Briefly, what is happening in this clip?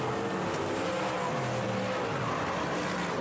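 Several winged dirt-track race car engines running together, their pitch rising and falling over and over as the cars accelerate through the turns and pass by. The sound stays loud, with the engines overlapping the whole time.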